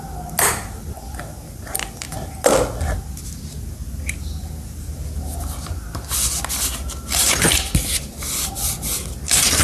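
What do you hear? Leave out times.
Paper rustling as a small notebook's pages and picture postcards are handled and leafed through, in spells, with a few sharp clicks.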